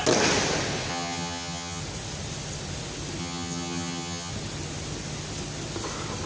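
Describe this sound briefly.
Steady low background hum with scattered sharp knocks and clicks.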